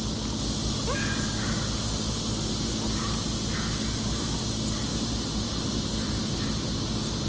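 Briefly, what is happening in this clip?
Outdoor ambience: a steady high insect drone over a low hum.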